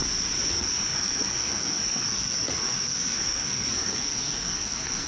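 Insects trilling steadily at one high pitch, with a few faint scattered clicks.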